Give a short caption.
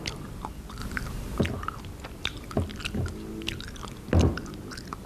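Close-up mouth sounds of chewing a soft homemade edible glue, with the microphone held at the lips: wet clicks and smacks at irregular intervals.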